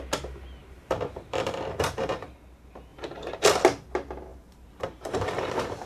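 Hard plastic toy bus and toy parking garage clicking and knocking as a hand pushes the bus into the garage: irregular light clicks and rattles with short pauses between them.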